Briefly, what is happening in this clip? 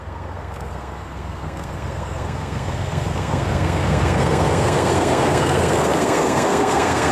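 Class 31 diesel-electric locomotive.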